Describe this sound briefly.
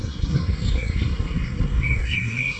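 Small birds singing and chirping, with many short, high calls overlapping.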